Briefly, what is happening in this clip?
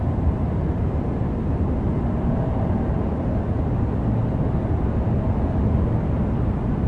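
Steady low engine rumble of a motor vehicle, running evenly without any change in pitch.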